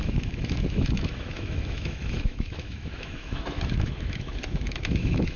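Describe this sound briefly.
Mountain bike riding over a dry dirt trail: steady wind buffeting the handlebar-mounted camera's microphone, with tyre rolling noise and frequent clicks and rattles from the bike over bumps.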